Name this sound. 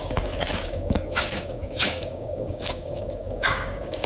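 slime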